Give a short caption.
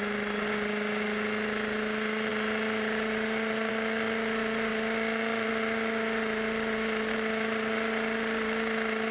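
Radio-controlled Tamiya car's motor and gears whining steadily at cruising speed over a hiss of road noise.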